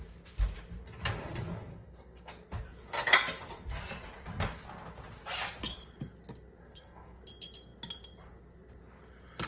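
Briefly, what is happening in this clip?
A metal fork and a glass jar handled on a plastic cutting board: scattered light knocks and a few small clinks.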